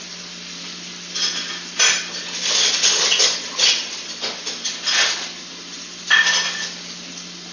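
Metal kitchen utensils and dishes clattering and clinking in an irregular string of knocks, starting about a second in. One sharp metallic clink near the end rings briefly.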